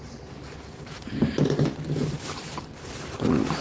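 Short wordless vocal sounds from a man, like hums or grunts, over light handling noise. Near the end, a plastic bag rustles as he digs through it.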